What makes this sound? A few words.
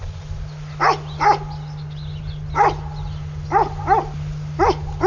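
dog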